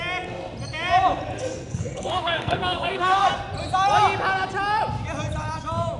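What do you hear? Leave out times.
A basketball being dribbled and bouncing on a hardwood court in a large sports hall, with repeated short thumps and players' voices calling out over them at intervals.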